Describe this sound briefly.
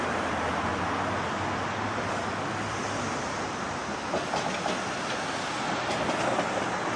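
Vintage Melbourne tram of the Seattle Waterfront Streetcar running along its track.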